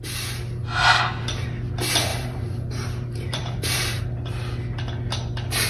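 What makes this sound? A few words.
breathing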